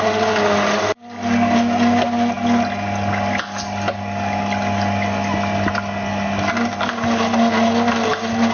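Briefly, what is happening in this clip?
Electric auger (slow) juicer running with a steady motor hum while its screw grinds and crushes carrot pieces into juice.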